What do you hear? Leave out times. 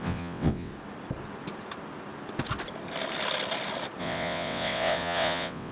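Angle grinder grinding down a fresh weld on a steel rod bracket held in a vise.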